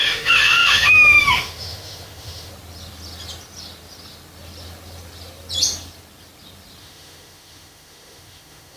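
A rooster crows once, a pitched call about a second and a half long just after the start, followed by faint bird chirps and a brief high chirp about five and a half seconds in.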